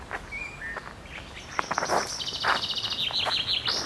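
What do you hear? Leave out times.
Birdsong: a few short whistled notes.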